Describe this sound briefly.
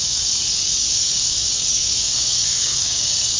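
Summer woodland ambience.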